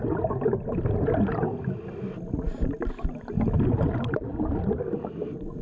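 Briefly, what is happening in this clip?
Muffled underwater water noise picked up through a camera's waterproof housing.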